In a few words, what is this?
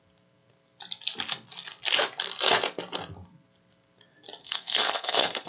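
card pack wrapper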